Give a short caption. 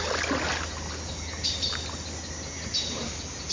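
Swamp ambience: scattered short bird chirps and clicks, a few rising, over a low steady hum.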